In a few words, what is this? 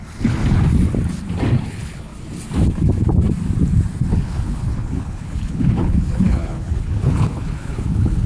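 wind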